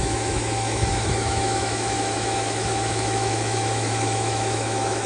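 Steady even noise from amateur radio station equipment, with a low hum and a faint constant high tone.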